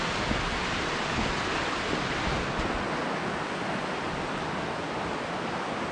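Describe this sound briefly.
Underground river rushing through a cave: a steady, even rush of flowing water.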